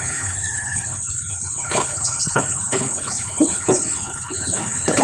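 Scattered light clicks and knocks, about seven in the space of four seconds, from things being handled at a workbench. Under them are a steady high hiss and a couple of faint bird chirps.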